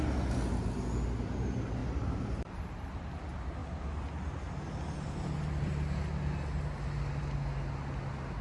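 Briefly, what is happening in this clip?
Road traffic.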